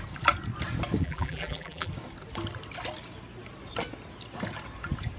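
Water sloshing and splashing in a large metal basin as hands wash edible amaranth leaves and pumpkin pieces, in irregular strokes with a louder splash near the end.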